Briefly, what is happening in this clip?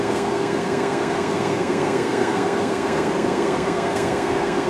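Steady cabin drone inside a slowly moving transit vehicle, with a constant low hum running under it.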